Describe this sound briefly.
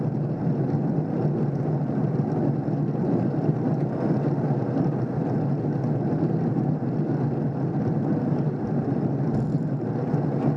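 Steady rumble of wind and road noise picked up by a camera riding on a road bike in a moving pack of cyclists.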